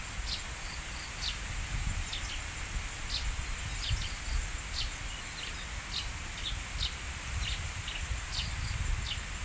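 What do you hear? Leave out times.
Wind rumbling on the microphone in uneven gusts.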